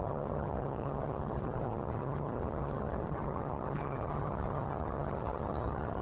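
Dornier 228-212's twin turboprop engines running steadily, heard as an even rumbling hiss, with a faint click about three and a half seconds in.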